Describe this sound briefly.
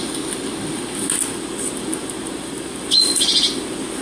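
Birdsong played through small computer speakers.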